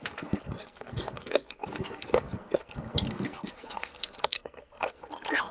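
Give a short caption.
A hand mixing rice with chicken curry gravy on a plastic plate, close-miked, making a dense run of irregular wet clicks and squishes.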